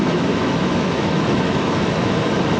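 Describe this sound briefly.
Steady rushing air from the cockpit window defogger on a Boeing 757-200ER flight deck, at an even level.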